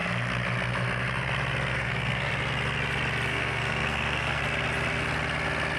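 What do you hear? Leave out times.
Diesel farm tractor engine running hard under a heavy load while pulling a loaded sugarcane trolley.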